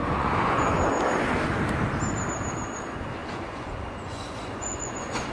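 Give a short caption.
Diesel locomotive approaching along the line.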